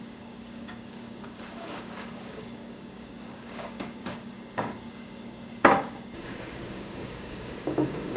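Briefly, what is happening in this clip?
Wooden kitchen cabinet doors being opened and shut and dishes handled: a series of separate knocks and clicks.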